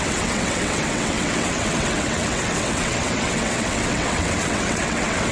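Steady rain falling on a paved street and garden foliage: an even hiss without a break.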